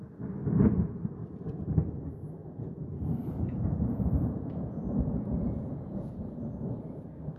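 Thunder rolling: a sharp clap about half a second in and another about one and a half seconds in, then a long deep rumble that swells again and slowly dies away.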